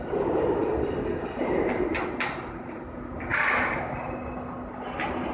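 Steel coil edge protector machine running, bending steel strip into a ring: a steady mechanical hum with scattered metallic clicks, and one loud, short rasping burst about three and a half seconds in.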